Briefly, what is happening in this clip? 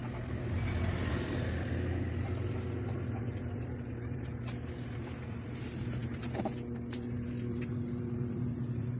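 Steady low mechanical hum with a constant hiss, broken by a few faint clicks.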